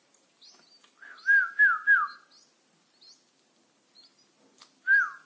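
A person whistling short notes to make red-whiskered bulbul nestlings open their mouths for food. Each note rises then drops; three come in quick succession, then one more near the end. Faint high chirps of the chicks sound between them.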